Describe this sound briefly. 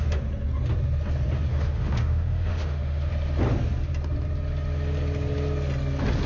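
Garbage truck engine running with a heavy low rumble.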